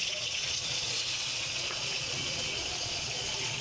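Cut potato and raw green banana pieces dropped into hot oil in a kadhai, setting off a steady, high hissing sizzle of deep frying.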